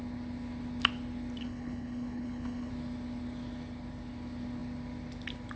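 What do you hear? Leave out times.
Steady low hum of a desktop computer running through a reboot.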